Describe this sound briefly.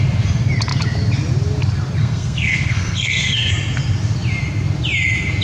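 Small birds chirping again and again: short falling chirps, often in quick pairs or threes, over a steady low rumble.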